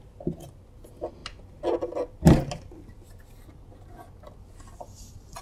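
Handling knocks and clunks as a turntable is turned over and set upside down on a workbench, with one louder thump a little under two and a half seconds in, then lighter clicks and rustles.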